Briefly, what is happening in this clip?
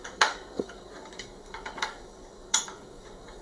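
Irregular sharp clicks and taps of a screwdriver turning an M4 screw that fastens a metal switching power supply to an MDF printer frame, with about ten louder knocks among fainter ticks.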